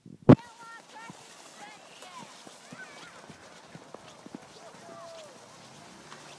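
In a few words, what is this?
voices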